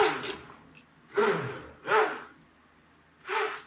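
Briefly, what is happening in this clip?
Electric hand-held immersion blender pulsed in a plastic jug of liquid mix: eight short bursts, its motor whirring up and dying away each time.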